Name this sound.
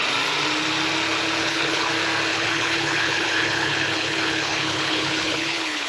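jigsaw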